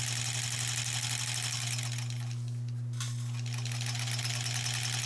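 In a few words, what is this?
sewing machine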